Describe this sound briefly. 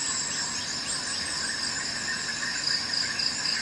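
Steady insect chorus: several high chirping tones going on together, one pulsing in a fast even rhythm.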